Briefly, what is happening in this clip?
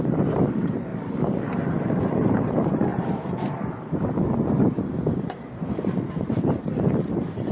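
Strong wind buffeting the microphones of an Insta360 X3 360-degree camera: a loud, gusting rumble that swells and dips.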